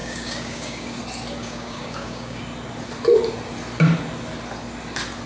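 Plastic squeeze bottle being refilled with cake syrup from a bottle: quiet handling, with a couple of short sounds about three and four seconds in, over a steady low hum.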